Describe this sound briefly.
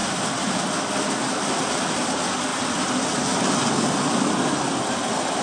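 Ceccato Ginga WD rollover car wash running, its rotating side and top brushes scrubbing a wet car: a steady swishing of bristles and water over the machine's motor drive.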